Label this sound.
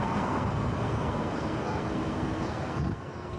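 outdoor ambience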